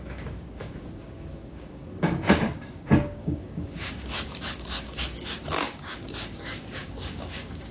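A few dull knocks, then a quick run of short rustling strokes, about three a second, from paper towels and a spray bottle being handled.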